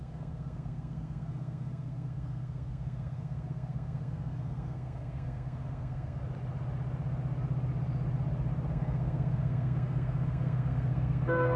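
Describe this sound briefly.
Diesel locomotive approaching with a steady low engine drone that grows louder.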